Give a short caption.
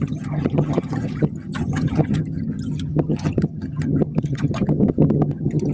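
Water sloshing and lapping against the hull of a small outrigger fishing boat, with irregular short knocks and rustles through it.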